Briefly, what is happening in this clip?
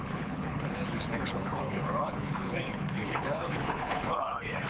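Storm wind blowing hard over a ship's deck, with heavy seas and spray breaking over the bow, heard as loud, steady wind noise on the microphone.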